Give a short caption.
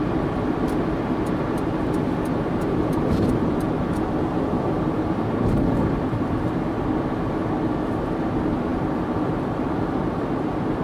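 Steady road noise inside a car cruising on a motorway at about 60 mph: a constant low tyre rumble with a faint engine hum.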